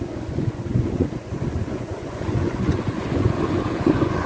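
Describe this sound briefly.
Wind buffeting the phone's microphone over quiet street ambience.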